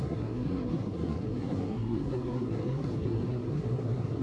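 Steady low drone inside the cabin of an Airbus A320-232 in flight: its IAE V2500-series turbofans and the rush of air over the fuselage, heard from a window seat over the wing, unchanging in level.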